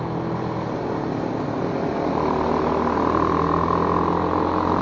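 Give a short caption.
Motorcycle engine running under way, its pitch rising and falling again and again as the throttle is opened and eased, over steady road noise.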